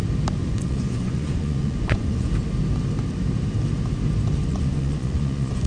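Steady low background rumble, with a few faint, separate clicks of a stylus tapping an iPad screen while handwriting.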